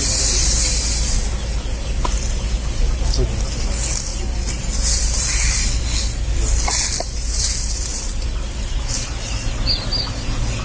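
Steady hissing rustle of footsteps shuffling through dry litter in a poultry shed, with faint scattered ticks over a low steady hum.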